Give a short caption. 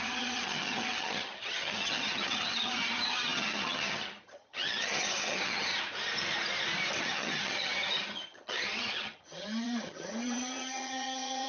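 A toy RC excavator's small electric gear motors whirr in short runs with brief stops between them as it drives, swings round and moves its arm on test after repair.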